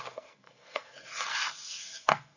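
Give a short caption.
Cardboard shipping box being handled and opened by hand: faint scraping and rubbing of the cardboard flaps.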